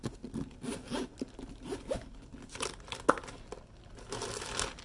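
Zipper on a makeup case being pulled open, with crinkling of plastic packing inside it and scattered handling clicks.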